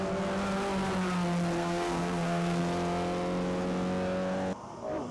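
Hillclimb competition car's engine, loud and held at high revs under full throttle as it climbs past, with a brief gear change about two seconds in. The sound cuts off abruptly about four and a half seconds in.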